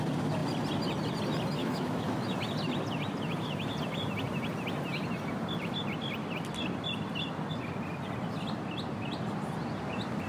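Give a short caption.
A mockingbird singing, running through series of short chirped phrases, each repeated several times in a row.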